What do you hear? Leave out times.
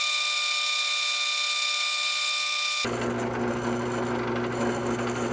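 Old Delta bench-top wood lathe running with a steady whine while an acrylic pen blank spins against a hand-held abrasive pad.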